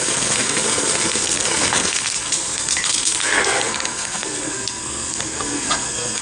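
Food sizzling in a hot pan on a portable gas stove, fat spitting with many sharp pops and crackles.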